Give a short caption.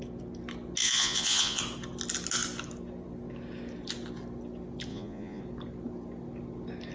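Close-miked eating: crab-leg shells snapping as they are broken open by hand, with soft chewing between. A few single sharp cracks come first.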